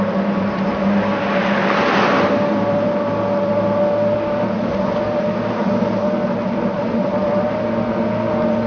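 Road traffic: a steady engine hum throughout, with a car passing about one to two seconds in.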